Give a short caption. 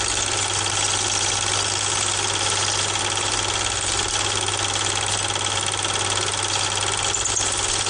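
Steady mechanical hum of a film projector running, with a few faint clicks; the Super 8 film itself is silent, so the trains are not heard.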